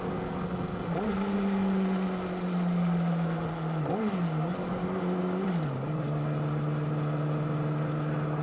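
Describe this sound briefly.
Yamaha YZF-R6 RJ11 inline-four through an SC-Project exhaust. The engine note falls steadily as the bike slows, with a few brief throttle blips.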